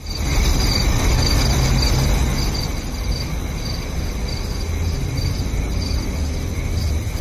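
Crickets chirping in a steady pulsing trill over a steady low rumble, starting after about a second of silence.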